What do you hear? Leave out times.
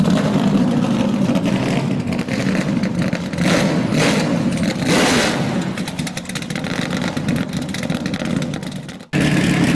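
A 1000 hp Nissan Silvia's engine revving.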